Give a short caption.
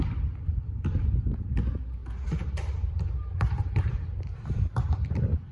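Basketball dribbled on an asphalt court: a string of bounces at an uneven pace.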